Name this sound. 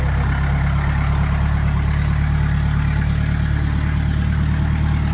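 boat engine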